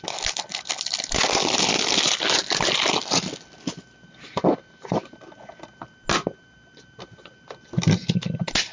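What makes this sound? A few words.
plastic wrap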